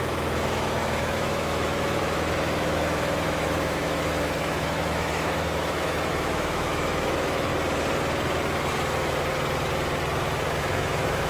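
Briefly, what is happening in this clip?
Richpeace 20-head flat embroidery machine running at 1200 rpm, its heads stitching together in a steady, unbroken mechanical run.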